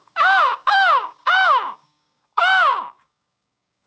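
A crow cawing five times, each caw rising and then falling in pitch, the last one after a short pause.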